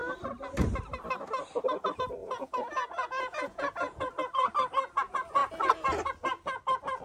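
A flock of chickens clucking, many short calls overlapping without pause. A low thump about a second in.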